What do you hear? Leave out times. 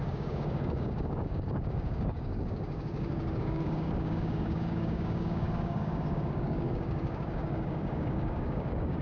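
Go-kart engine running while the kart is driven, its pitch drifting up and down with the throttle, under a loud steady rush of wind and road noise.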